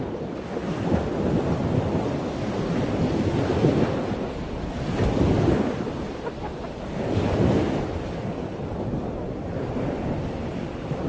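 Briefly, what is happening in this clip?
Wind buffeting the microphone.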